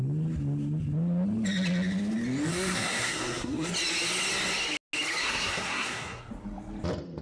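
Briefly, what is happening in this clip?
A BMW E46 3 Series Touring's engine revving repeatedly through its quad exhaust.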